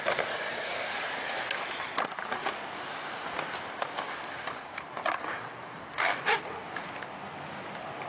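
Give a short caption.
Skateboard wheels rolling on rough concrete, broken by several sharp clacks of the board's tail popping and the deck slapping the ground.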